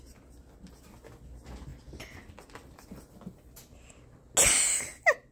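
A small puppy playing on carpet: faint scuffling for several seconds, then a loud breathy rush of noise and a short, falling, high squeal near the end.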